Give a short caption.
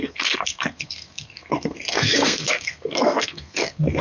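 Close-miked mukbang eating: bites into glazed chicken drumsticks and wet, smacking chewing with some crunch, in irregular bursts with short pauses.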